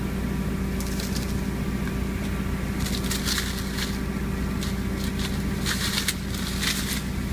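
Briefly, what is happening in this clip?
Steady mechanical hum made up of several fixed tones, broken by a few brief crackling noises.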